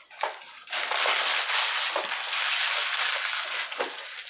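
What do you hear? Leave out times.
Clear plastic toy packaging crinkling as it is handled: a few sharp clicks.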